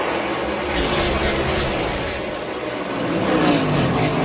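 A field of NASCAR Cup stock cars at full throttle as the pack accelerates away from the green-flag start, their V8 engines running together. The sound swells about a second in and again near the end as cars pass close by.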